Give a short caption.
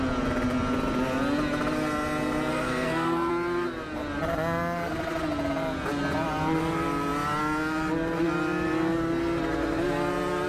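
Motorcycle engine with an aftermarket exhaust, revving up through the gears while riding; its pitch climbs and falls back at each gear change, over and over.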